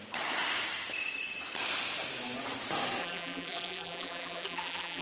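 Badminton rally in a reverberant sports hall: racket strikes on the shuttlecock, sharp and about a second apart, each ringing on in the hall, with short high squeaks from shoes on the court floor between them.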